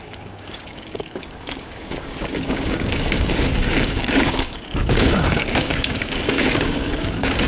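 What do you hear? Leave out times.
Mountain bike rolling over a dirt and rock trail, heard from a camera on the bike.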